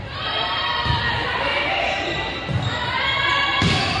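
A volleyball bouncing several times on the hardwood gym floor, a second or more apart, then a sharp hit near the end. Voices of players and spectators call out throughout, echoing in the gym.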